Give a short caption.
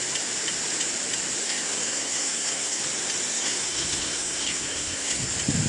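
Rain-gun sprinkler spraying water over a pond: a steady hiss of spray with faint pattering of drops on the water.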